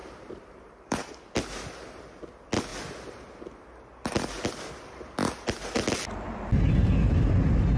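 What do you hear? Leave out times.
Aerial fireworks going off.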